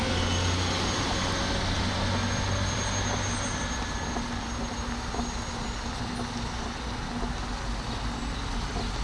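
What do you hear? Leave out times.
City street traffic: a steady rumble of road noise from passing vehicles.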